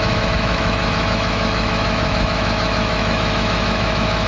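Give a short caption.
Detroit 8.2-litre V8 diesel engine of a 1989 GMC TopKick truck idling.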